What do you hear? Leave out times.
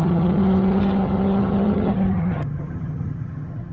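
Opel Corsa OPC's 1.6-litre turbocharged four-cylinder engine, with a handmade exhaust, pulling hard through the gears: the revs climb steadily.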